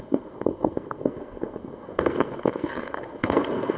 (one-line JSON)
{"title": "Olsztyn, New Year - New Year fireworks", "date": "2008-01-01", "description": "New Year celebration. Fireworks, people shouting. Some talks near microphone.", "latitude": "53.77", "longitude": "20.44", "altitude": "118", "timezone": "Europe/Warsaw"}